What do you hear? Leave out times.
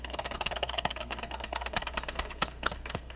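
Wire whisk beating mayonnaise by hand in a stainless steel bowl, the wires clicking against the metal in a rapid, even rhythm.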